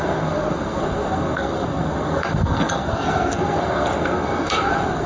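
Metal spoon clinking a few times against crockery as ground green pea paste is spooned off a plate into a bowl of grated potato.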